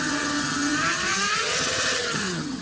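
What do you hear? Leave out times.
Sport motorcycle engine revving up and down over and over during stunt riding.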